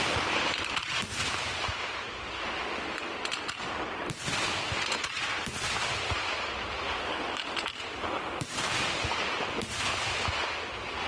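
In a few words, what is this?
fireworks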